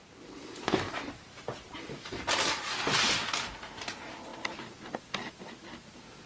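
Handling noise close to the microphone: a scatter of light clicks and knocks, with a longer rustle about two to three seconds in, as a sheet is put down and the camera is reached for.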